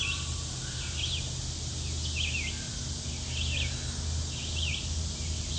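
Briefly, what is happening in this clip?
Woodland ambience.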